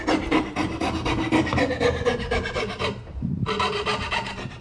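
Hand saw with a thin, flexible Magic Saw rod blade cutting through a 2x4 studded with steel carpenter nails, in fast, even back-and-forth rasping strokes. The strokes stop briefly a little past three seconds in, then start again.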